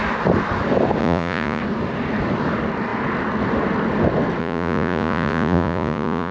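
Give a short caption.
Steady noise from riding a road bicycle, tyre roar and rushing air with a low hum.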